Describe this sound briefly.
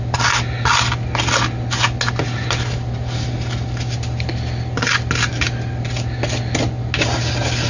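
Plastic spoon scraping and stirring a dry spice rub on a paper plate, mashing out clumps in rapid, repeated strokes. A steady low hum runs underneath.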